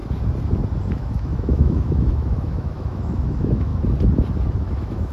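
Wind buffeting the camera microphone: an uneven low rumble that swells and eases, with a few faint clicks.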